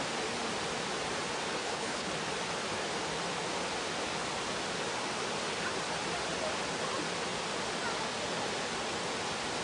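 Small waterfall cascades pouring over low rock ledges into a stream pool: a steady, even rushing of water.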